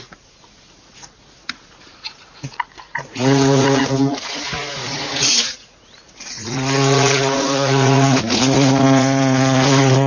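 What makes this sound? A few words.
bumblebee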